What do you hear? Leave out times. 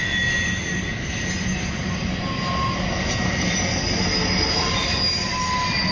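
Double-stack intermodal freight train rolling past: a steady rumble from its well cars, with high-pitched steel wheel squeals that drift in pitch and come and go.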